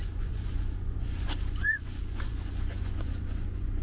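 Delivery truck's engine idling steadily, a low even drone. A few light clicks and rustles sit over it, with a brief squeak about two seconds in.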